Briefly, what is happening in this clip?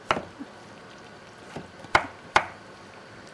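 Knife slicing tomatoes on a wooden cutting board: sharp, irregular knocks of the blade striking the board, about six clear ones with a few fainter taps between.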